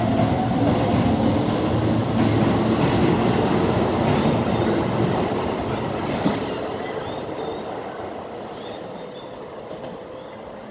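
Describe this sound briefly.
Keio 8000 series electric train pulling out of the station. Its traction motors whine, rising in pitch as it gathers speed, over the rumble of its wheels on the rails.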